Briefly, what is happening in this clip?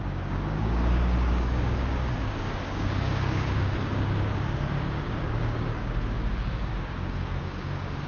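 Road traffic.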